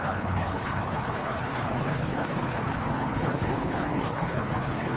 stuttgart, urban park
sunday in the urban park
Stuttgart, Germany, July 2011